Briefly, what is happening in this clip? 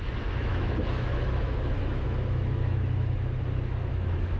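Wind buffeting the microphone during a motorbike ride, with the motorbike's engine running steadily underneath.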